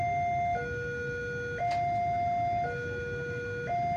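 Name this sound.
level crossing alarm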